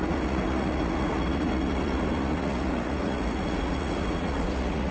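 Steady rush and hum from a Madrid Metro train standing at the platform with its doors closed, easing slightly in level.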